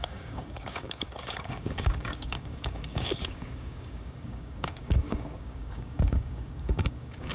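A few scattered light clicks and knocks of handling, spread a second or more apart, over quiet room tone.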